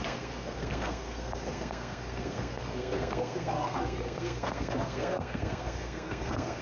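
Indistinct background conversation between two people, with a few sharp knocks of footsteps on wooden deck planks and a steady low hum.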